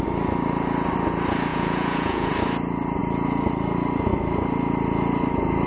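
Single-cylinder 7 hp Briggs & Stratton engine on an old Massey lawn tractor running steadily, with a thin steady whine over it. A brief rush of hissy noise comes about a second in.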